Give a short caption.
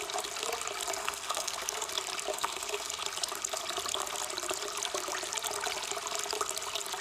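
Hot-spring water pouring steadily from the bath's spout into the pool, a continuous splashing with no breaks.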